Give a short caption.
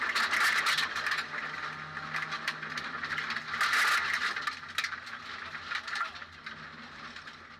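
Suzuki Swift 1600 N2 rally car's 1.6-litre four-cylinder engine running hard, heard from inside the stripped cabin.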